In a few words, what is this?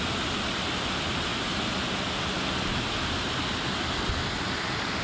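waterfall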